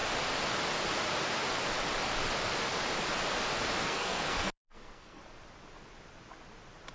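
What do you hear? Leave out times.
Waterfall.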